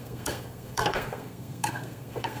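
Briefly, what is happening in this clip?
A shot of soju knocked back.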